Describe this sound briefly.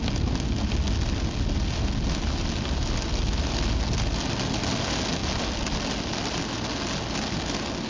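Heavy rain pelting the windshield and roof of a Mazda RX-8, heard from inside the cabin as a dense, steady hiss over the low hum of the car's rotary engine and tyres on the wet road.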